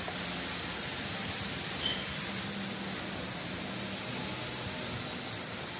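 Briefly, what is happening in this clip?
Steady hissing background noise with a low hum.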